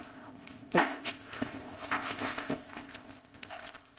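Picture book being handled and moved, its pages rustling, with a sharp tap about a second in and a few lighter clicks after.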